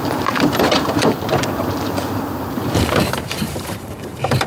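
Footsteps and small knocks around a car, then a car door shutting with one loud thud near the end.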